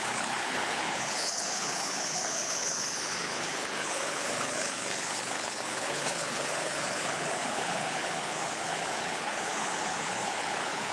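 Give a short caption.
Go-kart engine running steadily as the kart laps an indoor track.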